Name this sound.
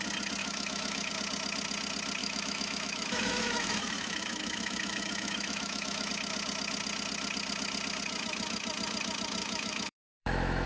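truck engine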